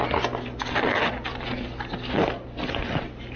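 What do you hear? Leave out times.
Nylon bag being handled and unzipped: fabric rustling, scattered clicks and scrapes, and the rasp of a metal zipper being pulled.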